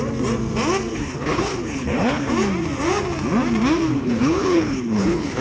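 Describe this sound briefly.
A group of sport motorcycles riding off together at low speed, their engines revving up and down over and over in quick, overlapping throttle blips over a steady engine drone.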